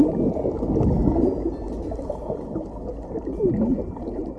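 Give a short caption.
Muffled underwater water sound of a camera below the sea surface: uneven gurgling and bubbling, dull with no high end.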